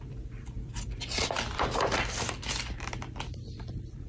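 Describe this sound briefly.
Paper pages of a picture book being turned, rustling in two bursts.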